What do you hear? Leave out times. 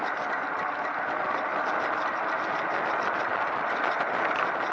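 A recumbent cycle in motion, giving a steady whir of tyres and drivetrain.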